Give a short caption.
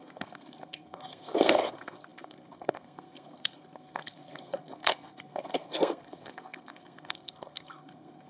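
Close-miked eating sounds.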